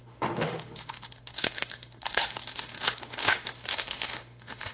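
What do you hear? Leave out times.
Foil trading-card pack wrapper crinkling and tearing as it is ripped open by hand.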